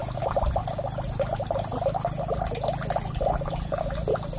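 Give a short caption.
Outdoor ambience: steady high insect trilling over a light trickle of running water.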